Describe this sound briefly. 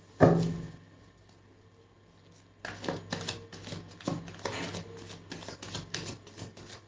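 A deck of tarot cards being shuffled by hand: runs of quick papery clicks and card slaps in two long stretches.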